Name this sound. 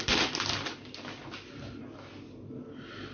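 plastic packaging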